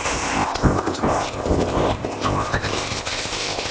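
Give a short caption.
Close-up biting and chewing into a clump of flavored freezer frost: dense, crisp crunching and crackling that goes on without a break.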